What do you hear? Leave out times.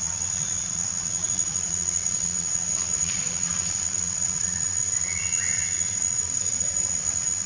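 Steady high-pitched insect drone over a low rumble.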